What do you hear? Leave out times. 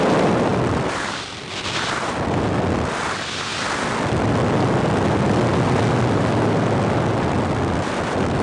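Wind rushing over the onboard camera of an RC sailplane (Topmodel Discus 2C, 4.5 m span) in gliding flight.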